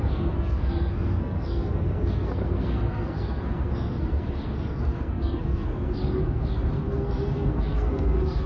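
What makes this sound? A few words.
bird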